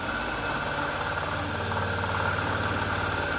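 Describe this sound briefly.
Power drill running steadily as it bores a hole through the car's sheet-metal body for a riv-nut.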